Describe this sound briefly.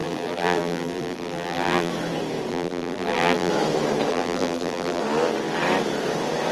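Several speedway motorcycles waiting at the starting tape, engines running with repeated throttle blips that make the pitch rise and fall.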